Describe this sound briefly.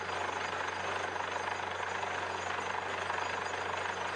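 Borewell drilling rig running steadily: a constant low engine drone under dense mechanical noise from the drilling, unbroken throughout.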